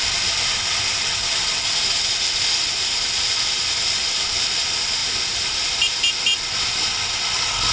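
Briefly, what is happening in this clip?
Inline-four sport motorcycle at speed, heard through its own camera: a loud, steady rush of wind and engine.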